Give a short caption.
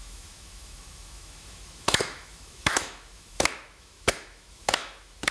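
Hand clapping.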